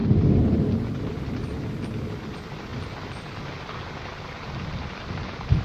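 Thunderstorm: a deep roll of thunder swells in the first second, over a steady hiss of rain and wind, with a short low thump near the end.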